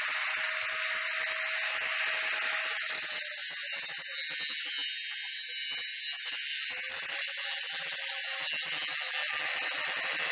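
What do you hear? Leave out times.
Handheld angle grinder running under load, its disc grinding steel tubing at a welded joint of a mini bike frame. A steady high motor whine sits under hissing grinding noise, and the pitch sags slightly now and then as the disc is pressed in.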